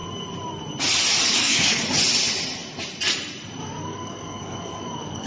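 Automatic non-woven apron making machine running through its cycle: a loud hiss about a second and a half long, repeating about every four and a half seconds, with a sharp click between the hisses and a faint steady whine underneath.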